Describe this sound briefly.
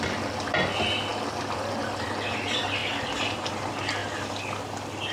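Egg and potato curry gravy bubbling and sizzling in a nonstick kadai, with small crackles and pops.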